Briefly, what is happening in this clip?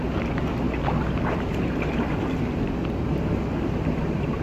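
Small, scattered splashes of water as people wade in a shallow canal and climb out, over a steady outdoor noise.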